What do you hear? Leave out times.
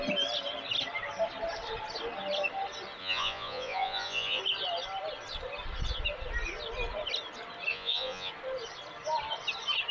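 Many small birds chirping and twittering in quick, overlapping calls.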